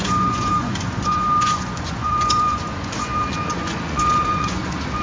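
A vehicle's reversing alarm beeping about once a second, a single steady tone repeated six times.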